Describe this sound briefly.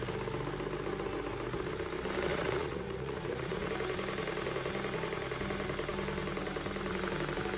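Electric jigsaw running steadily, its blade cutting into a wooden board.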